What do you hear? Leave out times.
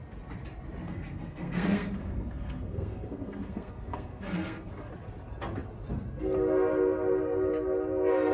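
Train rolling with a steady rumble and irregular clicks of wheels over rail joints.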